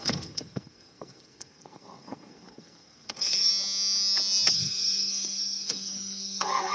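Light clicks and handling noise, then about three seconds in a steady electric buzz starts and holds level until shortly before the end.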